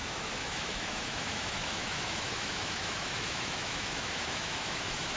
Freyburg Square, Chancery Street - Fountain Pumps